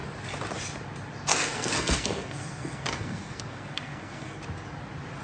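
Handling noise as hands move a cardboard box and a Dell Inspiron 7577 laptop on a wooden table: a short burst of rustling about one and a half seconds in and a few light knocks as the laptop is handled and its lid closed.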